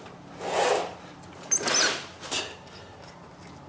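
Nuts being worked off the transfer-case studs with a hand wrench under a Jeep: two short rasping rubs of metal, the second opening with a brief high squeak, then a fainter third scrape.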